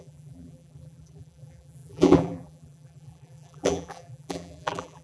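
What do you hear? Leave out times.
Clear plastic storage boxes being moved and handled.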